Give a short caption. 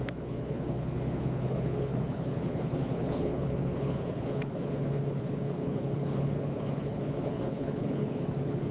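Cummins ISL diesel engine and Allison B400R automatic transmission of an Orion VII Next Generation transit bus, heard from inside the rear of the cabin while the bus drives: a steady loud engine drone whose pitch shifts a few times as the bus changes speed.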